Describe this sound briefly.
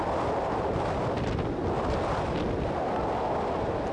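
Wind buffeting the microphone: a loud, steady rumbling rush.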